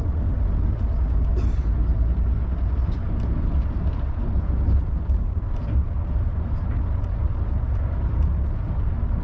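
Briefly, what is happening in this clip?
Volvo B11R multi-axle bus travelling on the road: a steady, low rumble of engine and tyres, with scattered light rattles and clicks.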